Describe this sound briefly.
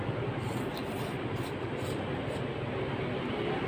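Steady rushing background noise, with a few light clicks.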